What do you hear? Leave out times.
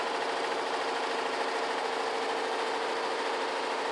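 Multi-head computerized embroidery machine stitching at high speed: a steady, rapid mechanical rattle of the needles with a constant hum underneath.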